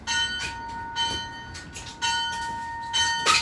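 A metal bell struck twice, about two seconds apart, each stroke left ringing with several clear tones. A sharp knock near the end.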